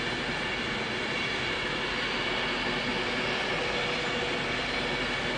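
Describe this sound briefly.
Class 390 Pendolino electric train running past, a steady rumble overlaid with several sustained high whining tones.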